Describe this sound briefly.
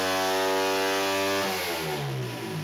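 Yamaha 135LC's single-cylinder four-stroke engine, with a 65 mm ceramic bore and a custom exhaust, making a full-throttle dyno pull.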